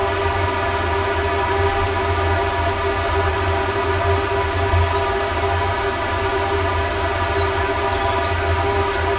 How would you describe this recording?
large upturned clay urn 大항아리...roadside